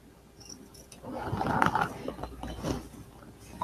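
Scissors cutting stabilizer on a bathing suit: a soft rustle of material with a few small snips, starting about a second in and lasting a couple of seconds.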